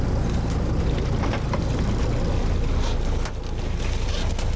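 Boat engine running with wind rumbling on the microphone. A few short knocks and splashes come as a small mahi-mahi is hauled up by the leader and swung aboard.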